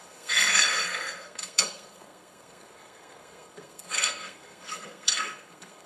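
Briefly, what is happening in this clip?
Hydraulic press being pumped up on a screw test fixture: short squeaking, rubbing strokes of metal with a faint ring.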